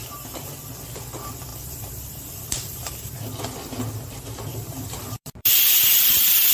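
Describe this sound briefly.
A metal spatula stirs dry-roasting peanuts in an aluminium kadhai, with scattered scrapes and clicks against the pan.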